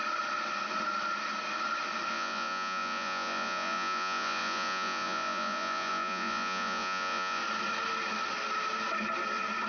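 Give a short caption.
Off-road 4x4's engine running as it crawls along a sandy dirt trail, its pitch slowly rising and falling with the throttle over a steady high whine.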